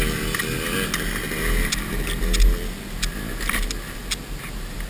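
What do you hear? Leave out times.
Wind buffeting a helmet-mounted camera microphone, with scattered knocks and scuffs from moving about and handling a dirt bike.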